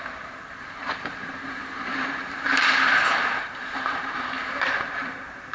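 Ice hockey skates scraping on the ice during a scramble at the net, with a few sharp clacks and one loud hissing scrape about two and a half seconds in, over a steady low arena hum.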